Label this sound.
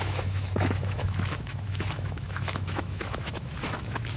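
footsteps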